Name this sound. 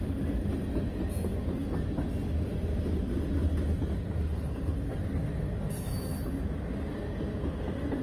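freight train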